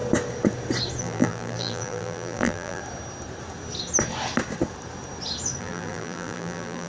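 Sharp clicks and knocks at irregular moments, the loudest about two and a half seconds in, with a few short, high bird chirps between them. No helicopter can be heard.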